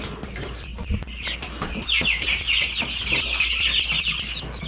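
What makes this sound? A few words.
chicks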